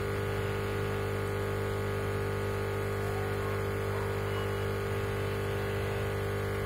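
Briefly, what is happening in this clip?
A steady electrical hum that does not change, with no distinct events over it.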